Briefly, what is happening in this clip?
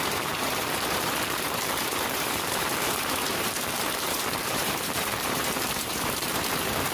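Heavy rain pouring steadily, a dense, even hiss of drops splashing onto a wet concrete path.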